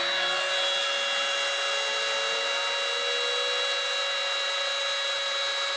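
CNC router spindle running, very loud, as it mills soft florist's foam: a steady whine with several held high tones, under which a lower tone slowly rises in pitch.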